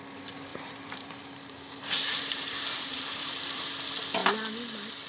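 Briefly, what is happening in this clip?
Vegetable slices frying in hot oil.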